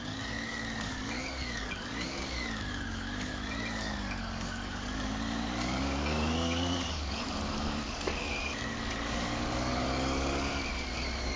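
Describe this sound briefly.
Triumph Tiger 800's three-cylinder engine pulling at low speed on a rough gravel track, its note rising and falling with the throttle.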